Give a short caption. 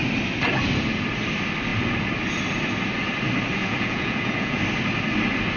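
Vertical milling machine running with a fly cutter spinning on the spindle, milling wrench flats on a steel hydraulic shaft: a steady mechanical running noise.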